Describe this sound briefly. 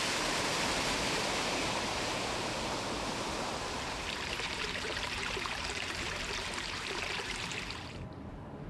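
Floodwater rushing and splashing in a steady hiss.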